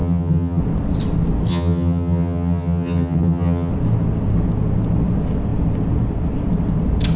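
Close-up eating sounds from crisp, unripe green mango: a few short crisp crunches and clicks, about four in all, as slices are chewed and picked from a plastic container, over a steady low hum.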